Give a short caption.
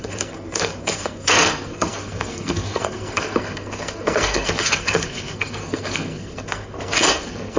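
A cardboard packaging box being handled and opened by hand: scattered taps, knocks, scrapes and rustles of cardboard.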